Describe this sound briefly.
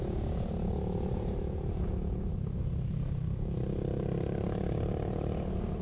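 Motorcycle engine running under way, its note rising and falling with speed, over heavy wind rumble on the helmet or bike microphone.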